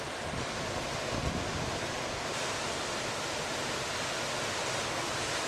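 Steady wash of ocean surf breaking and churning, with a low rumble of wind on the microphone.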